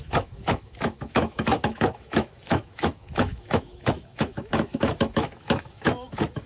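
Tifa hand drums beaten in a fast, driving rhythm of sharp strikes, several a second, accompanying a Papuan dance.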